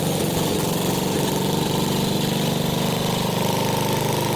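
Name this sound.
lawn tractor engine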